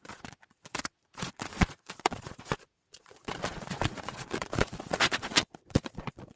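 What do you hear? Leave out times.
A large cardboard box being cut open and unpacked: irregular rustling, scraping and tearing of cardboard and packing, with sharp knocks as a hard plastic gun case is pulled out and set on the table.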